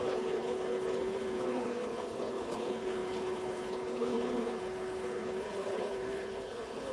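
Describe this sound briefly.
Honeybee colony humming inside the hive, heard close to the workers on the comb: a steady drone at one pitch with a wavering, fluttering tone just above it.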